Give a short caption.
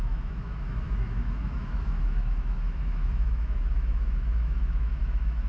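Steady low rumble of a car moving slowly in heavy street traffic, heard from inside the cabin: engine and road noise with the hum of surrounding traffic.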